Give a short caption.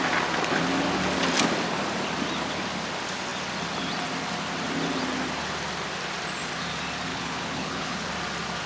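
Jeep Cherokee XJ engine working off-road, revving up and down several times as the SUV crawls over rough ground, over a steady hiss.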